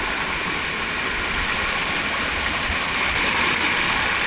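Canyon stream water rushing and splashing over rocks close to the microphone, a steady rush that grows a little louder about three seconds in.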